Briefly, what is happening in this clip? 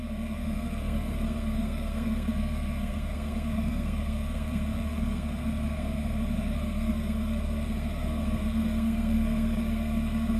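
Robin DR400 light aircraft's piston engine and propeller running steadily at approach power, heard from inside the cockpit.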